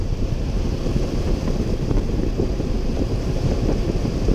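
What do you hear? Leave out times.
Motorcycle riding at speed, with steady wind rush over the microphone and two brief whooshes.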